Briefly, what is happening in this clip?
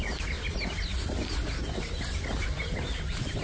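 Wild birds chirping and calling.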